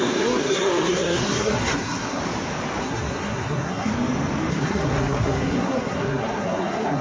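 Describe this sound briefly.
Tram running with a low rumble, a short high beep.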